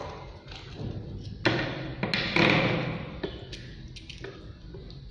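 A soldering iron's cable and plug being handled and connected to a rework station: light clicks and taps, with a louder scraping rustle about one and a half to two and a half seconds in.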